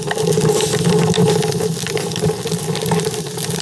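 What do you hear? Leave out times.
Wood fire burning, with irregular small crackles and pops from the logs.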